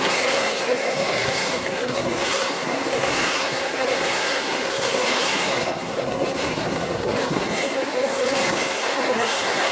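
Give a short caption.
Intermodal freight train of double-stacked containers and trailers passing close by at speed: a loud, steady rumble and rattle of the cars, with wheels clicking over rail joints and a steady high-pitched wheel squeal.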